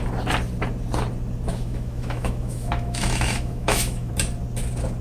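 Smith Corona Electra 220 electric typewriter being loaded with paper: a series of irregular mechanical clicks and rattles as the sheet is fed in and the platen rolled, over a steady low hum.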